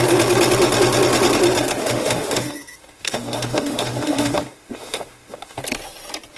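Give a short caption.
Baby Lock Xscape BL66 electric sewing machine stitching a hem at speed: a fast, even run of needle strokes over the motor's steady hum.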